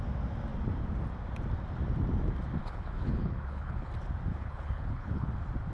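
Wind buffeting the microphone: a steady rumbling hiss with a few faint ticks.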